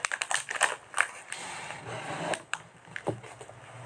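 Handling noise: irregular clicks, knocks and crackling as objects and packaging are moved about and opened.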